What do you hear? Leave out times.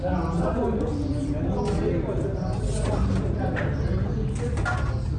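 Indistinct chatter of several people in a busy room.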